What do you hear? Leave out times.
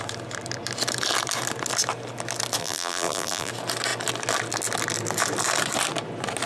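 Foil trading-card pack and its clear plastic inner sleeve being torn open and crinkled by hand.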